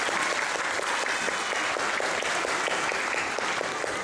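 Audience applauding, a dense steady clapping from many hands.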